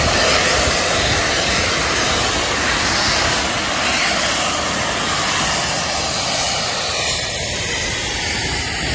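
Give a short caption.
LNER Peppercorn A1 three-cylinder Pacific steam locomotive 60163 Tornado passing through at speed with its train: a loud, continuous rushing of exhaust steam and wheels.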